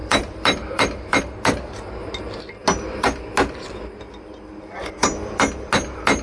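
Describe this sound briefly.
Hammer striking a metal pin against the stator inside an antique Westinghouse table fan's motor housing, held in a vise, to drive the stator out.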